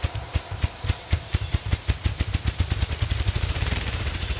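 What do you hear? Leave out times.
Male ruffed grouse drumming.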